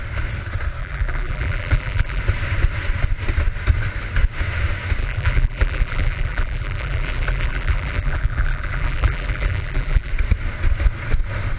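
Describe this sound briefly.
Strong wind buffeting the microphone as a rumble, over the steady hiss and rush of water under a Starboard Isonic 80 slalom windsurf board planing at speed in a high wind.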